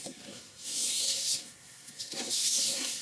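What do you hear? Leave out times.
A sheet of painting paper sliding and rustling across the table as it is turned by hand: two hissy swishes.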